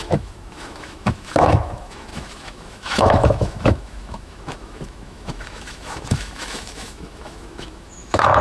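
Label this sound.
wood knocks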